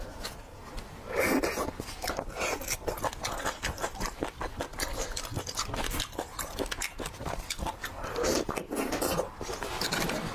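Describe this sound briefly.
Close-miked eating of braised beef bone marrow.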